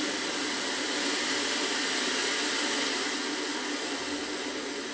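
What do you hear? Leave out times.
Luxe Bidet Neo 185 non-electric bidet attachment's feminine-wash nozzle spraying a strong jet of water into the toilet bowl.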